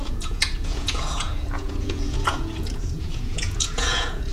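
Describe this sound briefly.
Two people chewing whole kumquats, peel and all: irregular small clicks and smacks of mouths.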